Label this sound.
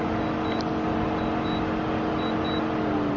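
car engine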